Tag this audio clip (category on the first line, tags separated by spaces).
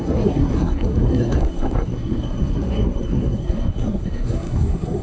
Sound effects > Vehicles
tram rail vehicle